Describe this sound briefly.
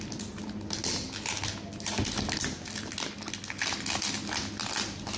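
Clear plastic wrap being peeled and torn off a new iPhone SE box by hand.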